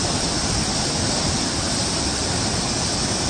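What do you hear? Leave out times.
Swat River in flash flood: muddy floodwater rushing and churning in a steady, unbroken noise.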